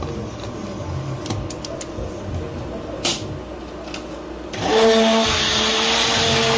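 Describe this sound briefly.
Electric hand blender whisking a watery mixture of rose water and aloe vera gel in a plastic jug.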